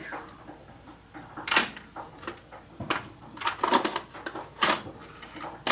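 Small metal shock-absorber parts clinking and knocking on a workbench as they are picked up and moved around by hand, in scattered sharp clinks a second or so apart.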